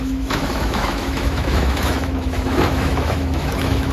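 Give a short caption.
Caterpillar tracked excavator's diesel engine running with a steady hum while its bucket rips into a wood-framed house.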